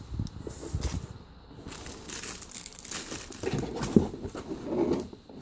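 Plastic packaging crinkling and rustling in irregular bursts as bagged items are handled, getting busier about one and a half seconds in.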